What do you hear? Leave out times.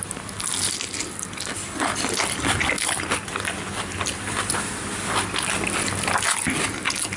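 Close-miked chewing of soft egg omelette soaked in gravy: wet mouth smacks and many irregular sharp clicks, with no pause.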